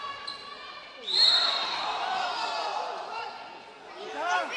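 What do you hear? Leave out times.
Sounds of an indoor handball game in a sports hall: a ball bouncing on the court and players calling out, echoing in the hall.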